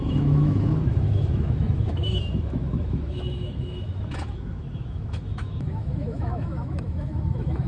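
Steady low rumble of street traffic with background voices. A few sharp metallic clicks, about halfway through, come from the cast-iron sandwich toasters being turned with tongs on the gas burners.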